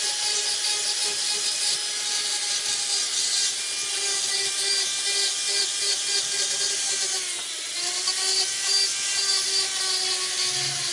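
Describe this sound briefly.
Foredom flex-shaft rotary tool running with a Saburrtooth carbide burr sanding a catalpa wood carving: a steady motor whine over the hiss of the burr on the wood.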